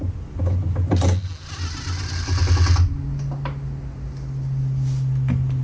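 DeWalt cordless impact driver backing out a 5/16 battery hold-down bolt: a rattling hammer from about a half to two and a half seconds in, then the tool spins more steadily for about three seconds. A few sharp knocks near the end.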